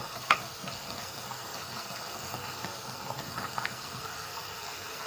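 Ground beef and onions sizzling steadily in a frying pan as a faint even hiss, with a few light clicks of a spoon against the pan near the start and about three and a half seconds in.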